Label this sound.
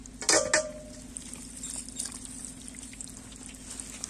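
steel bowl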